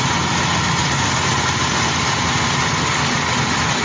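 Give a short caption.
Diesel engine of a crawler rice combine harvester running steadily as the machine moves on its tracks.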